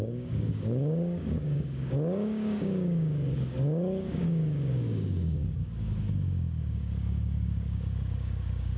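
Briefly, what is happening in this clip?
Nissan 370Z's 3.7-litre V6 with an aftermarket exhaust, heard at the tailpipes.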